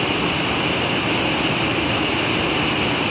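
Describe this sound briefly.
Steady rushing of white water as a river pours over a rocky waterfall.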